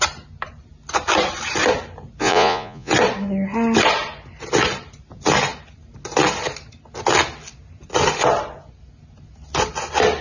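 Kitchen knife slicing an onion into thin slices on a bamboo cutting board: each stroke ends in a sharp knock of the blade on the wood, about two a second, with a pause of a second or so near the end.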